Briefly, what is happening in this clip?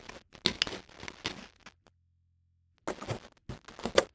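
Crackling and rustling handling noise on a small camera mounted under an RC plane's wing as the plane is held and moved.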